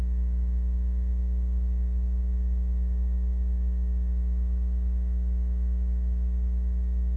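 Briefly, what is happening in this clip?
Steady electrical mains hum, low-pitched and unchanging, with a ladder of overtones above it and nothing else over it.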